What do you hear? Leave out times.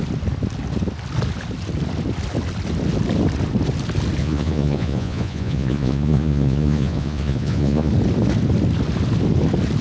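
Wind rumbling on the microphone over rushing, splashing water, heard aboard a small watercraft moving over shallow sea. The rumble swells and eases without stopping.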